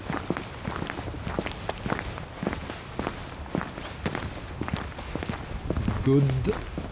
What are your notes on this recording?
special recording by Wojciech Kucharczyk for the project with Carsten Stabenow for Art Meetings Festival, Kiev, 2015. part 03/04. zoom H2.